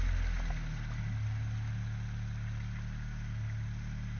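ATV engine running under load as the quad drives through deep bog mud, easing about a second in to a steady, slightly quieter run.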